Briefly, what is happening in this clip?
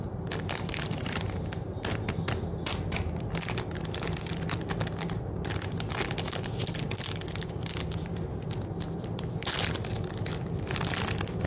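Plastic ice cream bar wrapper crinkling and crackling in the hands as it is squeezed and turned over.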